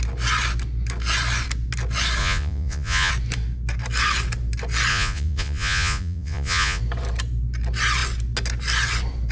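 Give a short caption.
A 7/32-inch round chainsaw file in a filing guide rasping across the cutters of a 3/8-pitch full-chisel Stihl 33 RS chain held in a vise, sharpening at 25 degrees.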